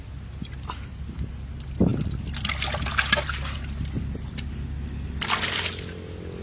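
Muddy water trickling and sloshing as hands dig and scoop at a hole in an earthen bank, with a few short louder splashes. A low steady hum runs underneath.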